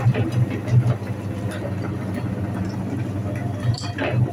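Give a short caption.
Electric meat grinder's motor running steadily, a low hum that swells in a slow, regular pulse, with scattered small clicks and rattles.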